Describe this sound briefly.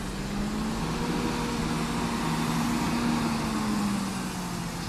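City bus engine running as the bus moves slowly along the road: a steady low hum that drifts gently up and down in pitch, over road traffic noise.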